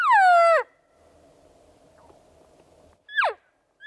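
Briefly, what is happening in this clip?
Elk cow calls blown by a hunter: four mews that fall in pitch.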